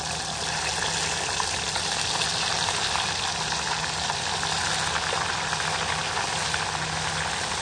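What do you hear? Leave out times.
Sand whiting deep-frying in hot oil.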